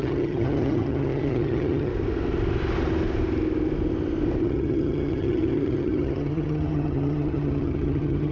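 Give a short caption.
KTM 1290 Super Duke R's V-twin engine running at low revs, its pitch wavering with the throttle.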